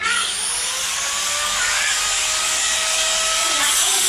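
A motor-driven machine switches on abruptly about a quarter second in and runs steadily with a loud rushing hiss and a faint whine that rises slightly as it spins up.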